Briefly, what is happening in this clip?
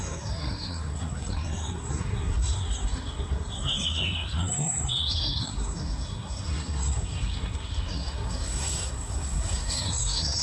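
Small birds chirping and calling in short bursts over a low steady outdoor rumble.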